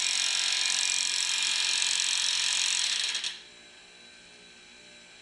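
Electric impact wrench running, twisting a forge-hot Damascus bar held in a hydraulic press. It stops abruptly about three and a half seconds in, leaving a quieter steady hum.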